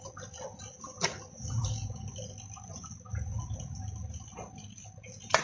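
Small battery-powered pump of a converted disinfectant spray gun running with a steady high whine, with two sharp knocks from the bottle being handled, the louder one near the end.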